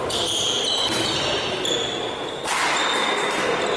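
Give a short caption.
Sports shoes squeaking repeatedly on a hard sports-hall floor during badminton play, in the echo of a large hall, with voices in the background.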